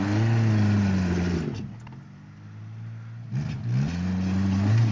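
Suzuki Samurai 4x4's engine revving hard under load as it strains to climb out of a steep muddy ditch: a burst held high that drops back to idle about two seconds in, then a second rise in revs a second and a half later.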